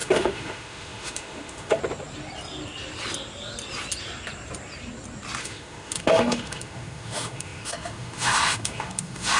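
Knife cutting chunks of young raw pumpkin held in the hand, a few separate sharp crisp cuts and knocks, the loudest about two-thirds of the way through.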